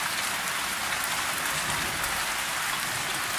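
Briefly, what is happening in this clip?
Steady rain falling, with distant thunder rumbling low several times.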